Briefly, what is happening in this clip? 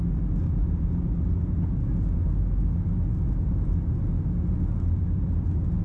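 Cabin noise of an Airbus A321-200 at takeoff thrust, heard from a window seat over the wing.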